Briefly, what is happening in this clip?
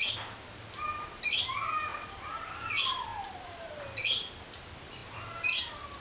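Lovebird calling.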